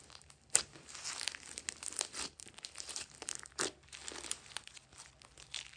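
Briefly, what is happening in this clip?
Hands squeezing, folding and stretching a large lump of glossy slime: sticky crackling and tearing sounds as it is pressed and pulled apart, coming in irregular bursts with short pauses between handlings.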